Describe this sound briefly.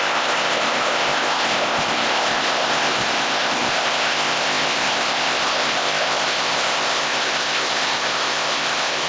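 Small waterfall on a creek, water rushing steadily over rock ledges.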